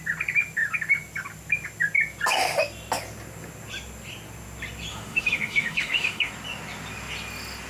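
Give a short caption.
A caged yellow-vented bulbul (trucukan) singing in long runs of rapid, chattering notes, in several bursts with short pauses between.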